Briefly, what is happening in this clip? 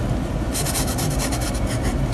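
Pencil scratching on sketchbook paper in quick, short, repeated strokes, faint.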